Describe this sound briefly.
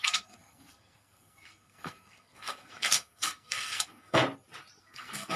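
Birds calling in bursts.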